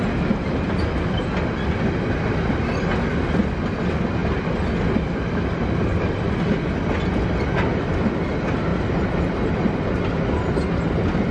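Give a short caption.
Long freight train of covered wagons rolling past as it pulls out of the station: a steady rumble with the clickety-clack of wheelsets over rail joints.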